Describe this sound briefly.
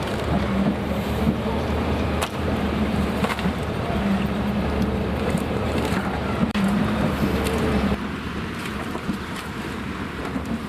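Diesel engine of heavy construction machinery running steadily, with scattered knocks and clatter.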